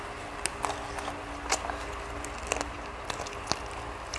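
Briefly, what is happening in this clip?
Scattered small clicks and crunches of people eating boiled chicken by hand, over a steady low hum.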